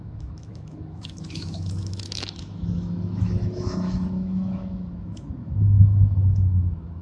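Water splashing and dripping as a wet hand and stone arrowhead come up out of shallow water, with a few sharp drips. Under it runs a low steady hum that is loudest about five and a half seconds in.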